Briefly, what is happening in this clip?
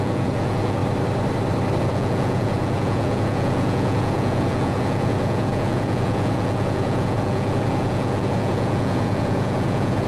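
Tractor-trailer diesel engine running steadily, held above idle at over 1200 RPM to build air pressure.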